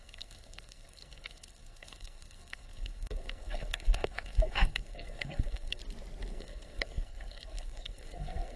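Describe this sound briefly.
Underwater sound picked up by a camera in a waterproof housing while snorkeling: muffled water movement with scattered crackling clicks.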